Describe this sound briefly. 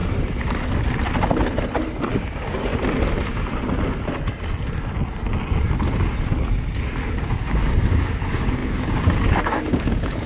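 Santa Cruz Megatower enduro mountain bike descending a rough trail at speed: tyres rolling over dirt and rock, with a constant clatter of chain, frame and suspension over the bumps and wind rushing on the helmet camera's microphone.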